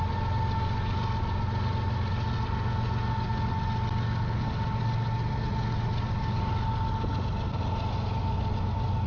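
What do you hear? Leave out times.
Union Pacific freight train running at speed, heard from a vehicle pacing alongside: a steady low rumble with a steady high whine.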